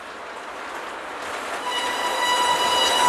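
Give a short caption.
A ChS8 electric locomotive hauling a passenger train approaches, its running noise on the rails growing steadily louder.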